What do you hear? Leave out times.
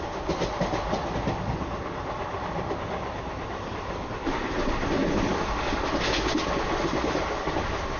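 Indian Railways express train with ICF passenger coaches running along the line: a steady rumble with wheels clattering over the rail joints.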